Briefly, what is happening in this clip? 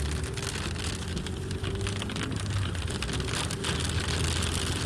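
Heavy rain drumming on a car's roof and windshield, heard from inside the moving car.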